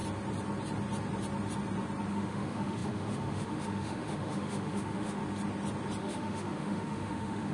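A flat paintbrush scratching paint onto paper in short, quick strokes, about three a second, stopping about six seconds in. A steady background hum runs underneath.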